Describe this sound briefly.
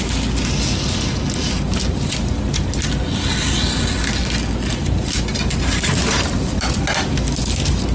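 Crinkling and rustling of transparent plastic covering film being handled and trimmed, with scattered clicks and light knocks of tools on a wooden workbench, over a low steady hum.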